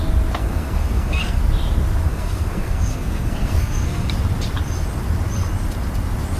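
Small birds chirping briefly, several short high calls scattered over a steady low rumble.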